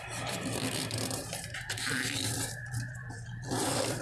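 A sheet of origami paper rustling and rubbing as it is folded diagonally in half by hand and the crease is pressed down, with a low steady hum underneath.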